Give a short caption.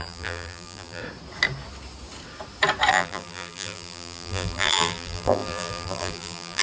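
Hammer blows on a steel rod driving the stuck remains of an old wooden handle out of a throwing-axe head clamped in a bench vise.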